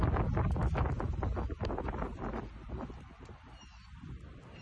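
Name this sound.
wind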